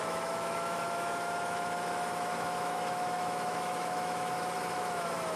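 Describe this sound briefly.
Motorboat engine running steadily.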